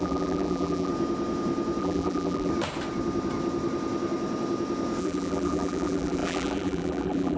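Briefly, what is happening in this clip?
Kokutetsu 415 series AC/DC electric multiple unit standing at a platform with its equipment humming steadily.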